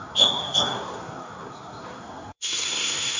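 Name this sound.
bird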